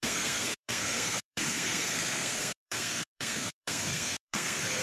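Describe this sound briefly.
Box-type corn sheller running, a steady dense rushing noise of the machine with shelled kernels pouring through it. The sound cuts out for an instant dozens of times.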